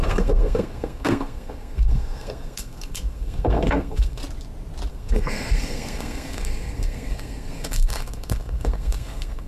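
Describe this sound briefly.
Foil wrappers of Panini Optic football card packs crinkling and crackling in irregular bursts as the packs are handled and torn open.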